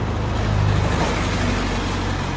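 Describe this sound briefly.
A motor vehicle, here a van, drives past close by.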